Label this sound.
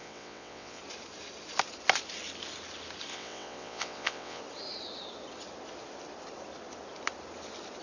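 foliage rustling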